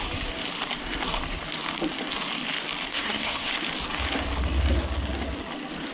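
Mountain bike tyres rolling over a wet dirt-and-gravel road: a steady crackling hiss, with low rumbles of wind on the microphone in the middle and a sharp click near the end.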